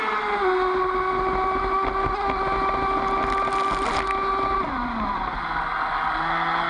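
Aquacraft 2030 brushless motor of an RC racing boat whining at a steady high pitch at speed, heard from on board. About three and a half seconds in, water spray hisses over the hull for about a second, and near five seconds in the whine falls as the throttle comes off, leaving a fainter, lower whine.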